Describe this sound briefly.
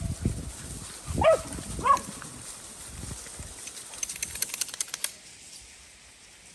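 A pack of dogs barking.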